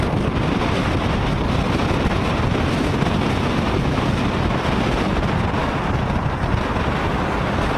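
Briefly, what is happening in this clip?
Steady rush of wind buffeting an action camera's microphone on a moving motorcycle, mixed with road noise, at highway speed.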